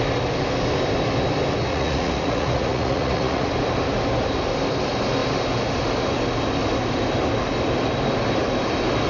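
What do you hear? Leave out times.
Jet airliner's turbofan engines running steadily and loud as the plane taxis and turns on the runway, a dense rush with a steady high whine over it.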